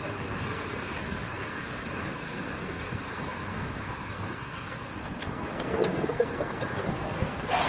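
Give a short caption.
South African Railways NGG16 Garratt No. 87 steam locomotive with steam hissing steadily from low down near its cylinders, and a few metallic clanks.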